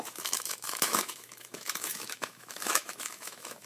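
A 2014 Bowman Chrome football card pack being torn open, its foil wrapper crinkling in a rapid run of crackles, with the loudest about a second in and about three seconds in.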